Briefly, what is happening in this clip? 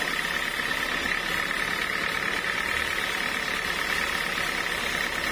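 Band sawmill cutting through a large block of teak: a steady high whine from the blade and machine over the hiss of the cut.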